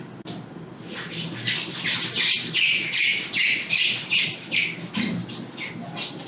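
Whiteboard being wiped with a felt eraser in quick back-and-forth strokes, each stroke a high squeak, about two or three a second, loudest in the middle and thinning out near the end.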